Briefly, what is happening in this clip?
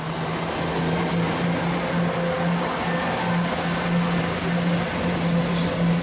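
Chiltern Railways Class 168 Clubman diesel multiple unit running past along the platform and away.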